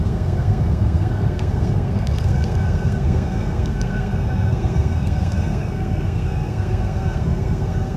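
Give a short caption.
Passenger train running at speed, heard from inside the carriage: a steady, heavy low rumble of wheels on track.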